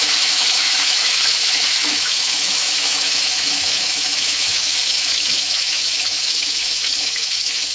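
Tomato wedges frying in hot cooking oil in a wok: a steady sizzling hiss that eases slightly toward the end.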